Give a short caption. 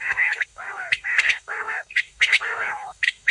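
Quails calling in a dense run of short, sharp notes mixed with pitched, arching calls.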